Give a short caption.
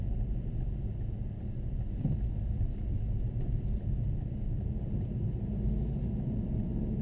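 Citroën DS3 being driven at speed on a circuit, heard from inside the cabin: a steady low rumble of engine and road noise.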